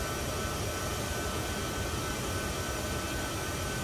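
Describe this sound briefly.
Turbofan jet engines of a C-17 Globemaster III transport running on the ground: a steady hiss with several high, steady whining tones. It starts quieter with a whine slowly falling in pitch.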